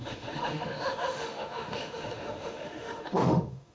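Audience laughing, many voices together, with one sudden loud burst about three and a half seconds in.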